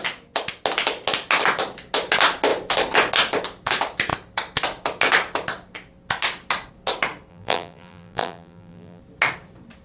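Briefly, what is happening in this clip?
Scattered hand claps that thin out and stop.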